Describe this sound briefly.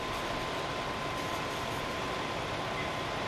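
Fire truck's diesel engine running steadily.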